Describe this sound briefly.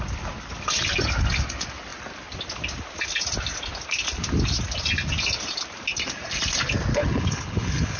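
Rain falling, with irregular drips and splashes of water tapping at an uneven rate.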